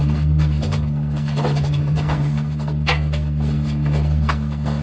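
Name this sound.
cardboard box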